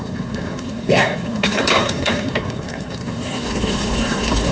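A wooden spatula stirring and knocking against a pan of simmering hake and prawns in sauce, with several clatters and scrapes between about one and two and a half seconds in. After that the sauce keeps up a steady simmering hiss.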